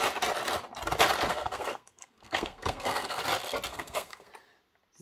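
Clear rigid plastic blister packaging being handled and pried open, crackling and clicking in two spells of about two seconds each.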